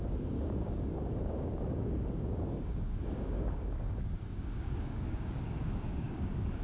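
Wind buffeting the microphone in a dense, steady rumble, with ocean surf washing underneath.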